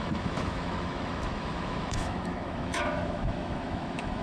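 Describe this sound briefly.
Light clicks, taps and rustling of parts and packaging being handled over a steady background hum.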